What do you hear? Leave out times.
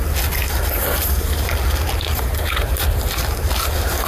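A tarp's fabric rustling and crinkling, with crunching of snow and dry pine needles, as the tarp's bottom corner is fastened at the foot of a tree.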